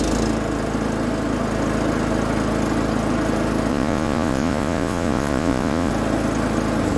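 Webb 132cc DVO130 single-cylinder petrol lawnmower engine running at a steady speed with the choke off. It is shut off near the end and winds down.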